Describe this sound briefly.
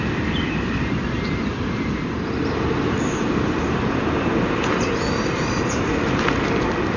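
Outdoor campground ambience: a steady low hum of distant road traffic with a few faint bird chirps.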